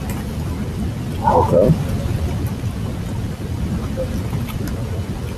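A short, wordless voiced murmur about one and a half seconds in, over faint low room noise with a few faint clicks.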